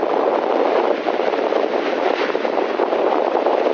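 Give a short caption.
Steady rush of small Black Sea waves breaking on a sandy beach.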